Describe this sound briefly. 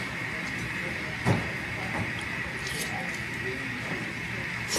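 Metal fork clinking and scraping against a ceramic plate while eating noodles. A few sharp clinks stand out over a steady low room hum.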